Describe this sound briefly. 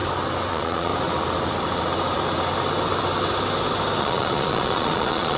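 Off-road vehicle engine running steadily as it drives a dirt trail, its note rising and falling gently a few times, over a constant wash of driving noise.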